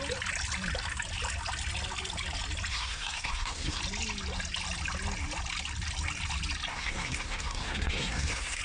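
A thin waterfall trickling and splashing steadily into a small rock pool.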